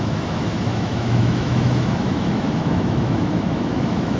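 Steady low rumble of outdoor background noise.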